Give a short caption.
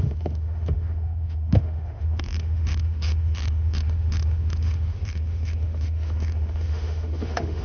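Clothing and gear being handled.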